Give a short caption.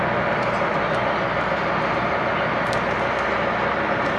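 Steady low drone of a running engine or machine, even throughout.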